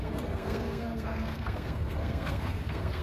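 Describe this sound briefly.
Pool water rumbling and sloshing against a phone microphone, with wind-like buffeting on the mic.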